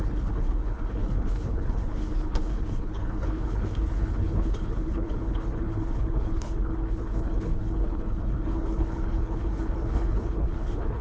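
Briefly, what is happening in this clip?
A car driving: steady road and engine noise, mostly a low rumble with a faint steady hum running through it.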